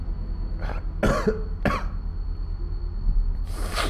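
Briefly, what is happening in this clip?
A man coughing several times in short bursts.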